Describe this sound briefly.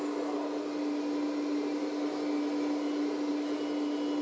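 Hydraulic pump of an RC Volvo EC480D model excavator running with a steady whine.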